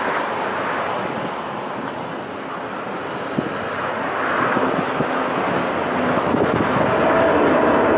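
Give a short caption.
Boeing 777 jet engines on landing.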